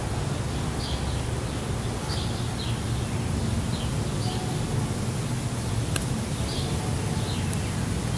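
Outdoor ambience: short high chirps repeating irregularly about once a second over a steady low hum, with a couple of faint clicks in the second half.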